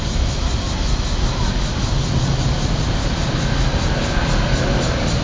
中山區集英里, Taipei City - Cicadas
Traffic Sound, Cicadas, Hot weather, Aircraft flying through
Sony PCM D50+ Soundman OKM II
Taipei City, Taiwan, 26 June 2014